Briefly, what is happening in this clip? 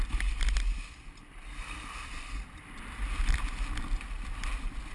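Skis scraping and chattering over hard, icy snow during a downhill run.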